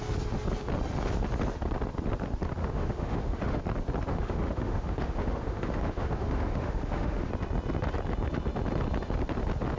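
Wind buffeting the microphone over the steady running of a motorboat at speed, with the rush of its hull through the water.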